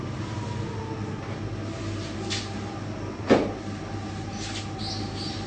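Steady low hum and rumble, with one sharp knock about three and a half seconds in and a few faint scrapes soon after.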